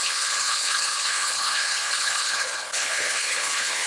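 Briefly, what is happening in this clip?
Festool HKC55 18V cordless circular saw cutting through particleboard flooring, its blade and motor whining steadily with the pitch drifting under load. The sound breaks off abruptly a few times between cuts.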